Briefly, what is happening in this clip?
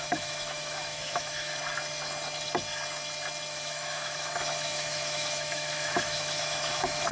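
Swimming pool water lapping and splashing softly around swimmers over a steady hum.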